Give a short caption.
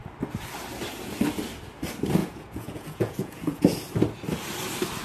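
Rustling and scattered light knocks as a cardboard product box is handled and picked up.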